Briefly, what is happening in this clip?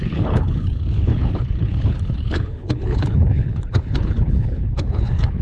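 Wind buffeting an action camera's microphone while a single-speed cyclocross bike is ridden.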